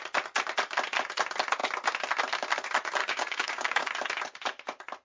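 Applause: many hands clapping in a dense patter that thins to a few separate claps near the end and then cuts off abruptly.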